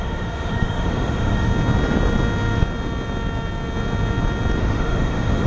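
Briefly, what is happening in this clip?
Electric pusher motor and propeller of a Zagi v4 flying wing whining steadily in flight, heard from on board over heavy wind rush on the microphone.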